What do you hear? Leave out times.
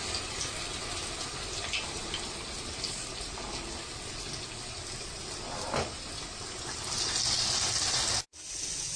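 Batter-coated cauliflower florets deep-frying in hot oil.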